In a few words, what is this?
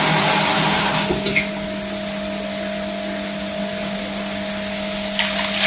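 frying oil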